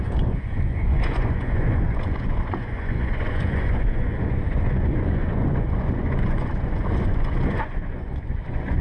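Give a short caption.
Wind buffeting the action camera's microphone over the rumble of knobby tyres on a dirt trail as a downhill mountain bike descends at speed, with occasional knocks and rattles from the bike over bumps.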